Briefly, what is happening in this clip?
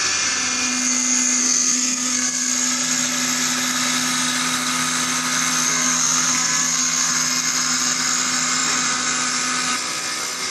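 Automatic wood copy lathe turning a wooden blank. It starts quieter with a few short knocks.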